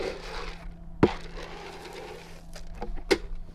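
Rummaging inside a plastic barrel of dry feed: rustling of the feed with several sharp knocks against the barrel, the loudest about a second in and again near the end.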